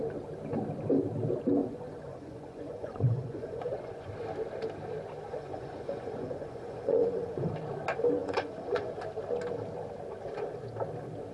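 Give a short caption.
Swimming-pool water heard underwater: a steady muffled hum with many sharp clicks and clacks scattered through, in bunches, from underwater hockey play on the pool floor.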